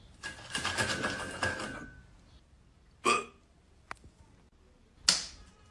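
A plush toy rustling as it is waved about, then a few separate short thuds and clicks on a wooden parquet floor.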